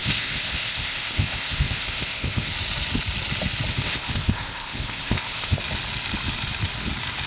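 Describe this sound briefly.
Battered octopus deep-frying in hot oil in a wok: a steady sizzling hiss with many small crackles.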